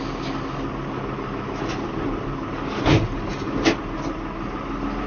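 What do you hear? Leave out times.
Ford 550 backhoe's diesel engine running steadily under load while it demolishes a building.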